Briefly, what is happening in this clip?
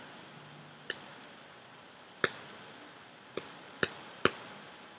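Computer mouse clicking.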